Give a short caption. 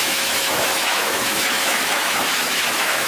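Wall-mounted high-velocity pet dryer blowing air through its hose and nozzle.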